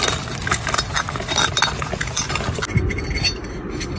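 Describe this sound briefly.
Hand work on a car's EGR valve during cleaning: scraping and wiping at sooty carbon deposits, with small metallic clicks and knocks as the valve is handled.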